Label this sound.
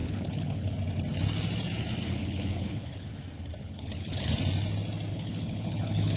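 truck engine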